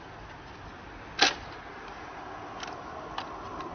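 One sharp snap about one and a half seconds in, then a few fainter ticks: a white plastic pipe clip snapping onto the steel axle of a homemade canoe trolley.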